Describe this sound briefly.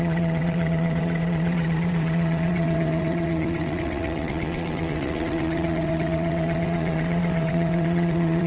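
A 10-lane facial tissue folding machine running: a loud, steady mechanical hum held at one pitch with its overtones.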